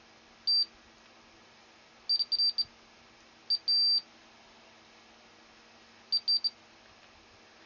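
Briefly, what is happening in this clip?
Multimeter continuity tester giving short high beeps, some single and some in quick groups of two or three, as its probes touch points on the amplifier's circuit board.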